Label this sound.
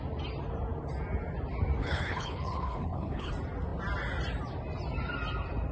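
crow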